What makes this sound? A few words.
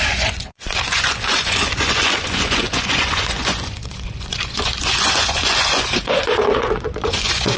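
packaging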